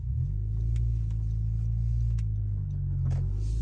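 Low, steady rumble of a Honda car's engine and road noise heard inside the cabin while driving, with a few faint clicks.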